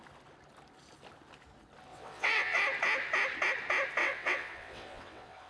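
A run of about nine loud mallard hen-style quacks, about four a second, starting two seconds in and stopping about two seconds later.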